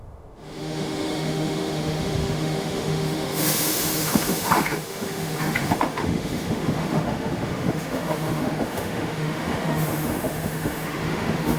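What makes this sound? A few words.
electric train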